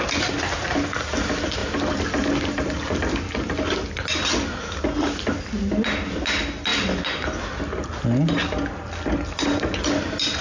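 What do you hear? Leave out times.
A metal ladle stirring and scraping through simmering vegetables in a kadai, with irregular clinks of metal on metal and a light sizzle.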